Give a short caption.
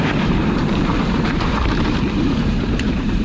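Steady rush of wind on the microphone and rumble of a bike riding down a dirt trail, with a few sharp knocks from bumps along the way.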